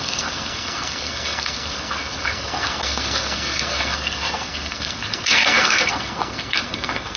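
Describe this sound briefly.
Chicken curry sizzling in a black iron kadai as water is poured in and a metal spatula stirs and scrapes the pan.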